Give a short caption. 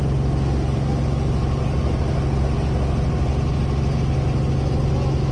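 Helicopter engine and rotor heard from inside the cabin: a loud, steady drone as it lifts off the helipad and climbs.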